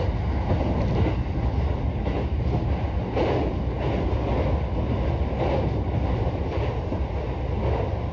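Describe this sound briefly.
Sobu Line electric commuter train running at speed, heard from inside the car: a steady low rumble with a run of wheel clacks over the rails.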